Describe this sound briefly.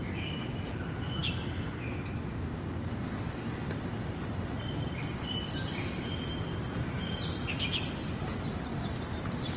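Birds chirping in short repeated notes.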